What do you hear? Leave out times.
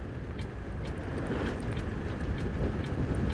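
Motorcycle riding steadily at speed: wind rushing over the microphone with engine and road noise.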